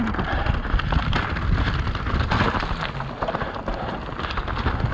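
Mountain bike tyres rolling fast over loose stones and roots, the bike clattering and rattling over the bumps in a steady noisy rush with many quick clicks and knocks.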